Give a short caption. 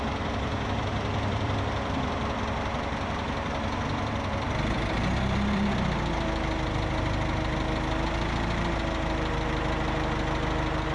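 Toyota forklift's LPG-fuelled engine running, its pitch rising and falling several times as it revs to lift the mast.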